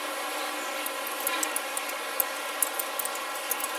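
Laptop keyboard being typed on: an irregular run of light key clicks over a steady background hum.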